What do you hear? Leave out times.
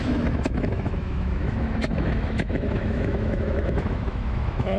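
Car engines and exhausts on a highway at speed, heard from inside a moving car.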